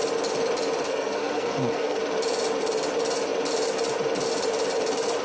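Home-movie film projector running: a steady mechanical whir with a constant hum and a light rattling clatter from the film mechanism.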